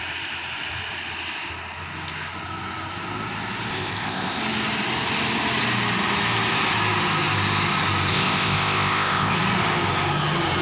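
Ashok Leyland 2518 tipper truck's diesel engine running as the truck drives along a rough dirt track toward and past the listener, growing louder from about a third of the way in and staying loud until near the end.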